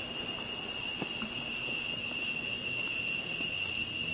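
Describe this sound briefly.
Steady, high-pitched insect chorus, several shrill tones held at once and growing slightly louder, with a few faint footsteps on stone steps.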